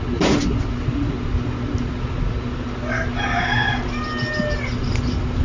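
A rooster crowing once in the background: a wavering call of about a second and a half, starting about two and a half seconds in. A sharp click just under half a second in is the loudest sound.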